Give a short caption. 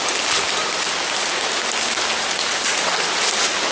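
Rain falling on forest foliage and leaf litter: a steady hiss with scattered, irregular sharp drop hits.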